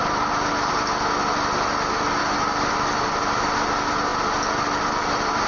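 Steady background hiss with a faint, even low hum; no distinct sounds stand out.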